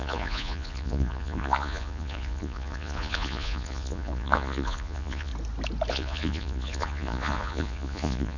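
A paddle dipping and pulling through calm water, with light, irregular splashes and drips over a steady low rumble.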